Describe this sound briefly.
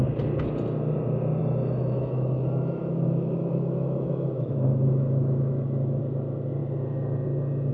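Land Rover Discovery Td5 2.5-litre five-cylinder turbodiesel, heard from inside the cabin, pulling hard under acceleration.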